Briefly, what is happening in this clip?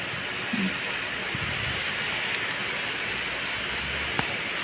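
Steady, even hiss of machines running while the patient sleeps: her breathing-mask machine and oxygen machine together with an air conditioner.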